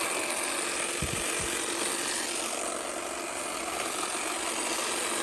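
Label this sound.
hedge trimmer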